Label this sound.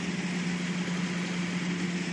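excavator engine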